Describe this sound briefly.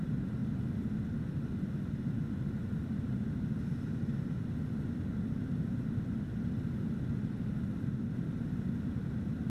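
Steady low rumble of many scooter engines idling together, heard through a camera mounted on a stopped scooter.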